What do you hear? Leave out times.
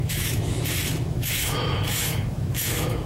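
RazoRock Gamechanger 0.68 safety razor with a Feather blade scraping through lather and stubble on the cheek in an across-the-grain pass.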